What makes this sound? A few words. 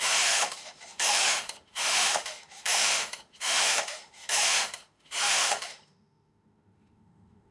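knitting machine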